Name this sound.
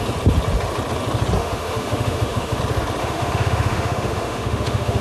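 motorcycle engine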